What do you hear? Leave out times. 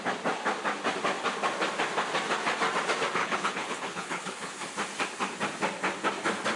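Steam locomotive working under power, its chimney exhaust beating in a quick, even rhythm over a hiss of steam.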